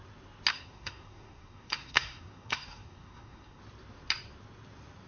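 Stainless-steel rolling pin rolling out pie dough, giving six sharp clicks and knocks at uneven intervals over a faint steady hum.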